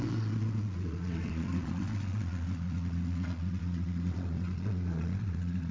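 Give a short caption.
Ford Coyote 5.0 V8 of a Fox Body Mustang Coyote Stock drag car idling steadily, with a loud, even engine note.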